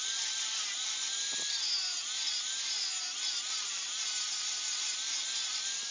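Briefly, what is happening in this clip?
Handheld electric angle grinder with a sanding attachment sanding a turned wooden piece: a steady abrasive rasp over a motor whine that wavers as the pressure changes.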